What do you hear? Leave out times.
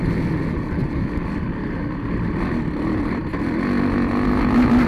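Engine of a vehicle running on a dirt track, heard from its own mounted camera: revving up and falling off again and again over a constant rush of wind and rough ground, with a few jolts from bumps.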